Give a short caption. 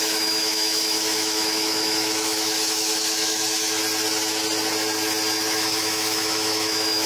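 Electric pressure washer running, with the hiss of its water jet over the motor's steady hum.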